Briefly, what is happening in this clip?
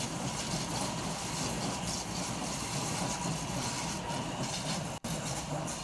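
A passenger train running past on the track, a steady rumble of wheels and cars with a thin, held squeal of the wheels on the rails.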